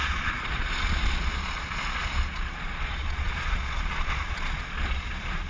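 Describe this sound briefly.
Wind rushing over the microphone of a skier's action camera on the move, with the steady hiss of skis sliding and carving on packed snow.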